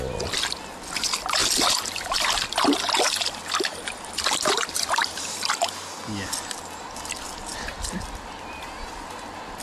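Water splashing and sloshing in a series of short strokes as a freshly caught trout is handled at the surface of a shallow river, over the steady sound of running water. The splashing stops about five and a half seconds in, leaving only the flowing water.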